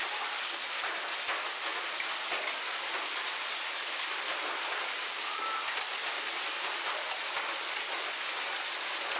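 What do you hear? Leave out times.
A heavy hailstorm with rain: a steady, loud downpour dense with sharp clicks as large hailstones strike pavement, roofs and metal.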